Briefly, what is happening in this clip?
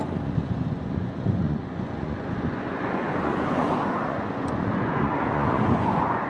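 Road traffic on the bridge.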